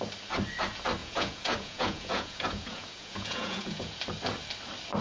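Chef's knife chopping parsnip on a plastic cutting board: a quick run of chops, about four a second, then a softer stretch of pieces sliding and rubbing on the board, and one sharp chop near the end.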